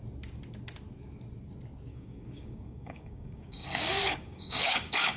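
DeWalt cordless driver driving a screw into a metal strike plate on a door jamb. It starts about three and a half seconds in with one longer run carrying a steady high whine, then three short, louder trigger bursts as the screw is run home.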